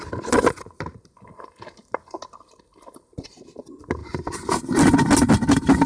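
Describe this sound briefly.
Plastic salad spinner handled with scattered clicks and knocks.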